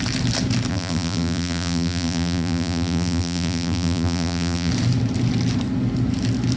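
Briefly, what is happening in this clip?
Clear plastic packaging crinkling as small bags of diamond painting drills are handled and pulled from a plastic sleeve, with irregular crackles throughout. A faint steady low hum runs underneath.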